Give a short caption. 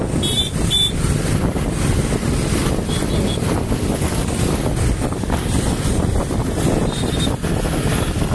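Wind buffeting the microphone on a moving motorbike, over a steady roar of engine and road noise.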